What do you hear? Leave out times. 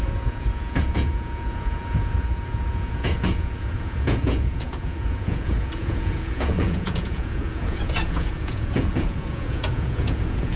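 Hankyu 7000 series electric commuter train running at speed, heard from inside the lead car.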